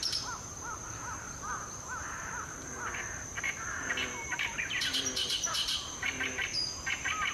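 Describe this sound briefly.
Oriental reed warbler singing: bouts of rapid, harsh, chattering phrases with short pauses between them. A steady high-pitched insect trill runs underneath throughout.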